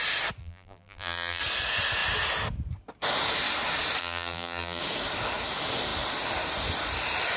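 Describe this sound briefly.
Compressed-air gravity-feed paint spray gun hissing as the trigger is pulled and released: about five sprays with short pauses between them.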